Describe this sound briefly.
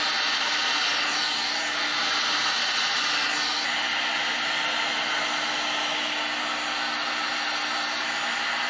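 Heat gun blowing steadily over freshly poured floor epoxy, used to level it and push down high spots.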